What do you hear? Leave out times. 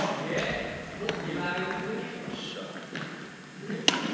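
Badminton rackets striking a shuttlecock during rallies: several sharp cracks at irregular intervals.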